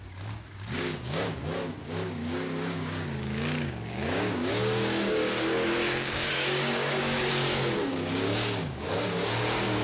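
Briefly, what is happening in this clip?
Monster truck engine revving hard, its pitch climbing and falling again and again.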